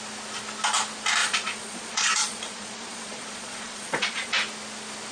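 Hands handling wires and parts on a 3D printer's frame: a few clusters of short clicks and rustles, over a faint steady hum.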